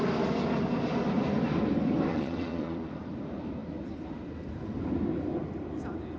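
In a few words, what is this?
jet aircraft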